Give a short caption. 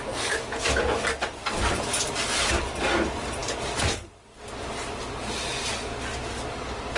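The metal case of a Mustang 505 welding inverter being turned over on a workbench: scraping, rubbing and irregular knocks.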